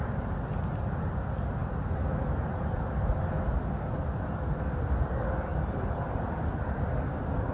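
Wind from an oncoming dust storm rushing and rumbling across the microphone, a steady low roar that rises and falls only slightly.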